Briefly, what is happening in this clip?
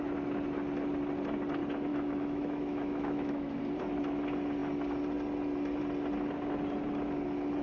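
Kubota KX080-3 excavator's diesel engine running steadily under working load, a constant hum with a strong steady tone, heard from inside the operator's cab.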